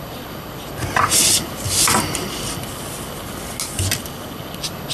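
Two short rustling scrapes as a sheet of stamped card is slid and turned on a wooden desk, then a single sharp click and a few light ticks.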